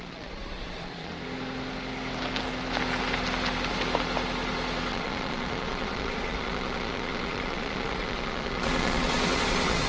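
A minivan pulling into a driveway with its engine running. The engine hum grows louder as it arrives, then holds steady as it idles.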